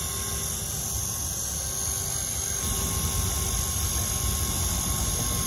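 Steady low rumble and hum of background noise, with no distinct event standing out.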